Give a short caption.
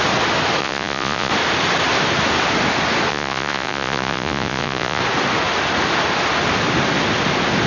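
Ocean surf breaking and washing in a steady rush that swells and eases a little, with wind buffeting the camcorder microphone.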